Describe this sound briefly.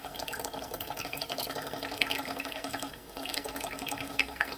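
A raw egg being beaten by hand in a ceramic bowl: quick, even strokes of the utensil clicking against the bowl and slapping the liquid, with a faint ringing from the bowl.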